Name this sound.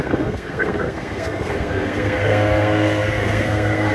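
ship horn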